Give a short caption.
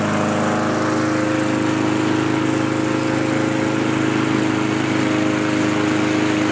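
Briggs & Stratton single-cylinder four-stroke lawnmower engine running steadily at an even speed, in a revived scrap mower that now starts and runs fine.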